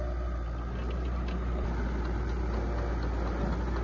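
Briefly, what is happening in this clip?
Bulldozer's diesel engine running steadily, with occasional sharp clanks.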